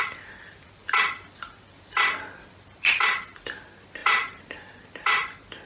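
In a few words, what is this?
clicks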